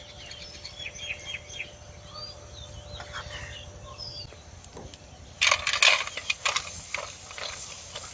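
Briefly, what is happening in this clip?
Birds chirping and calling in the background.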